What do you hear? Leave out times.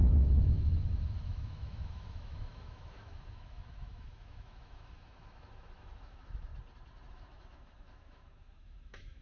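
Truck engine running steadily with a low rumble while a raised tipper trailer empties its load of sand.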